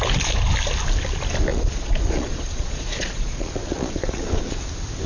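Handling noise of a small bass being reeled in and lifted by hand from a small fishing boat: a low rumble with scattered light clicks and knocks of rod, reel and line.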